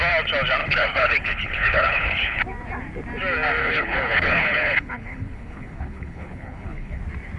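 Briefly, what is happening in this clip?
Hot-air balloon propane burner firing in three blasts of rushing noise that start and stop abruptly.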